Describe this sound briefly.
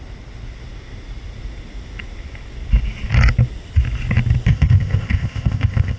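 Wind buffeting the microphone of a pole-mounted action camera, a low rumble.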